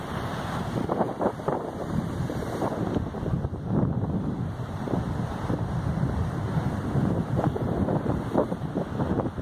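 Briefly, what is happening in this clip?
Surf breaking and washing over rocks at the shore, with strong wind buffeting the microphone in irregular gusts.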